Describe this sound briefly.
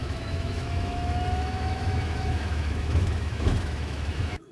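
Car engine and road noise heard from inside the cabin, a loud steady rumble.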